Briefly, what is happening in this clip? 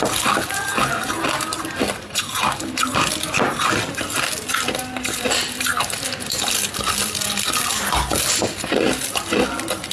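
Hard clear ice being bitten and crunched close to the microphone.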